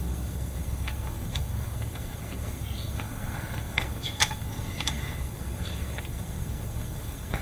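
Scattered small clicks and ticks of fingers handling small parts on a Harley-Davidson fuel pump module's metal plate, the sharpest just under four and a half seconds in, over a low steady hum.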